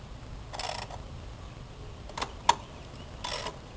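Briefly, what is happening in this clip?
Hand ratchet on an extension bar turning a 10 mm bolt on the engine cover, its pawl clicking in about five short runs, with a few single sharp clicks between.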